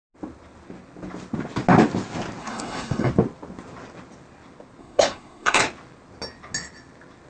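Rustling and knocking as things are moved about, with one loud knock about one and a half seconds in, then a few sharp clicks and clinks as a small glass jar is handled.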